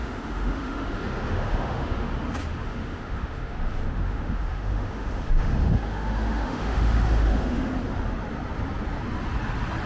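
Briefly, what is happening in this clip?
Road traffic on a city street: vehicles passing close by, with a steady low rumble that grows louder.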